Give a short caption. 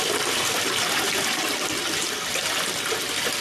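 Water churning and sloshing in an ultrasonic tank, with the transducers and liquid circulation running.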